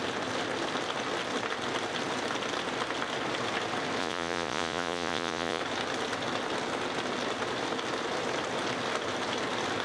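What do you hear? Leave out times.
Steady hiss of falling rain.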